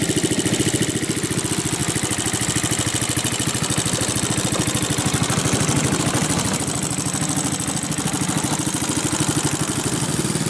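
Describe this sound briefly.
Single-cylinder Valach 60 engine of a large-scale RC Fokker D.VII biplane running with its propeller turning.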